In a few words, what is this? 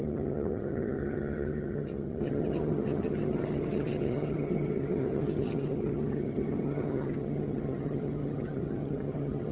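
background rumble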